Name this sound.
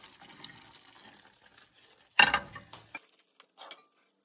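cooking utensils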